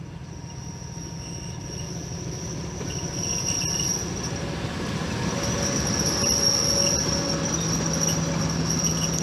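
Diesel locomotive passing close by, growing louder to a peak about six seconds in, with a steady high-pitched squeal of wheels on the rails and a low engine hum that strengthens near the end.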